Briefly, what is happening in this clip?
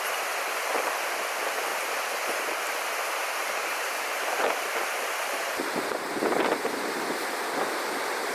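Rushing whitewater of a river's standing wave: a steady, dense hiss of churning water.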